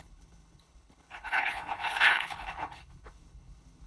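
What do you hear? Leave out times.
A scratch pen scraping across a black rainbow scratch-art card, drawing lines into the coating: two short bouts of dry scratching.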